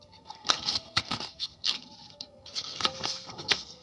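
Paper pages of a textbook being flipped through by hand: a quick run of rustles and flaps over about three seconds.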